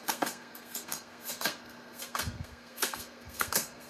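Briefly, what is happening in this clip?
A deck of round fortune-telling cards being shuffled in the hands and dealt out onto a table, a run of irregular clicks and soft slaps as cards riffle and are set down.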